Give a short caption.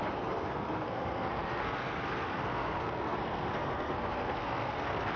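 Steady wind rushing over the microphone of a camera carried in paraglider flight.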